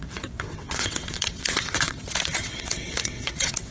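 Small plastic zip-top bags of rhinestone spacer beads crinkling as they are handled. The crackles come as irregular sharp clicks from about a second in.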